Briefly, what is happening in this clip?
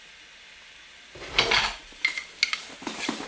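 Metal slotted spoon clinking and scraping against a frying pan and a plate as fried beans and potatoes are served.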